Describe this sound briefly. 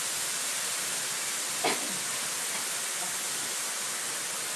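Bhutan oyster mushrooms and chilies sizzling in hot oil in a wok, with a metal spatula scraping and clicking against the pan as they are stir-fried.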